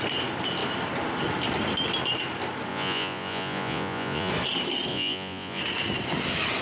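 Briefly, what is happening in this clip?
Fully automatic vertical gum labelling machine running steadily, its conveyor and belts giving a continuous mechanical clatter with many small clinks of bottles knocking together as they pass along the line.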